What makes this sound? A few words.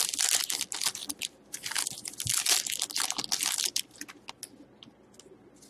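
card pack wrapper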